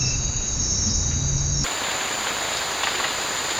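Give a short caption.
Jungle insects trilling steadily at several high pitches over a low hum.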